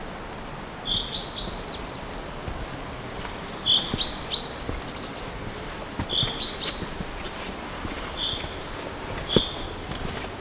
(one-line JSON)
{"title": "Lago di poschiavo, Natur", "date": "2011-07-19 16:30:00", "description": "Vogel am Lago di Poschiavo", "latitude": "46.28", "longitude": "10.10", "altitude": "1000", "timezone": "Europe/Zurich"}